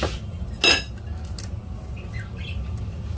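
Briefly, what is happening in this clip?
Kitchenware clinking against ceramic dishes.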